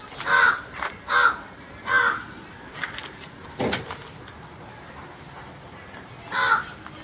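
A crow cawing: four short calls in the first two and a half seconds and one more near the end, with a single knock about four seconds in.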